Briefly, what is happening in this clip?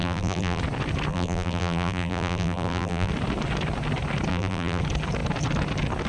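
Royal Enfield Meteor 350's single-cylinder engine running steadily at cruising speed, with wind buffeting the microphone.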